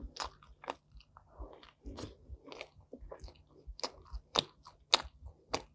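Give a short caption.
Pizza being bitten and chewed close to the microphone: crunching and many sharp mouth clicks in quick, irregular succession, with softer chewing in between. A faint steady low hum runs underneath.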